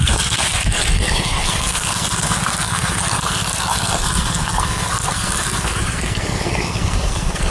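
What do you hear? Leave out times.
Water rushing and splashing from a petrol water pump's discharge hose into flooded, muddy furrows.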